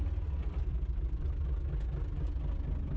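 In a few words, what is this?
tractor engine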